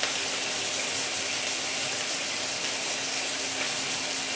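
Carrots, meatballs and egg sizzling steadily in a hot oiled wok, just after oyster sauce has been poured onto them, with a faint steady hum underneath.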